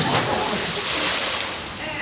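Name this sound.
splash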